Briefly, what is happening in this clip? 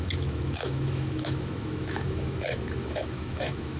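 Close-miked chewing of food, with many short crisp crunches and mouth clicks.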